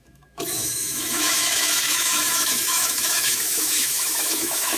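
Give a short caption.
Vintage American Standard Madera toilet flushing.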